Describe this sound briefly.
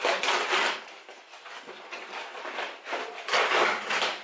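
Cardboard shipping box being torn open by hand: a series of loud rips as the taped flaps and cardboard are pulled apart, with rustling and scraping between them.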